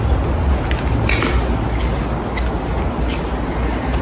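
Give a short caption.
Playing cards being handled on a felt close-up mat.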